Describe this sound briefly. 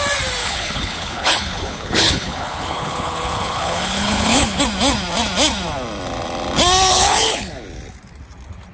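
Nitro glow engine of a Serpent RC buggy revving hard as it is driven: rising whines on full throttle and many quick throttle blips, its loudness swelling and fading. It is running on a freshly fitted Reds Racing turbo glow plug.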